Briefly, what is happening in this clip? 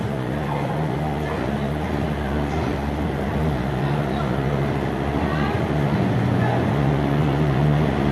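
Indian Railways electric locomotive hauling the Garib Rath Express slowly along the platform.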